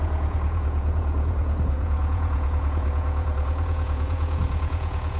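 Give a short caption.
A large engine idling steadily, a low, even throb that does not change pitch.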